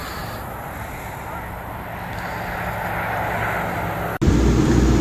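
Open-air ambience with wind noise on a phone microphone and a faint steady low hum. About four seconds in it cuts off abruptly and a much louder low rumble takes over.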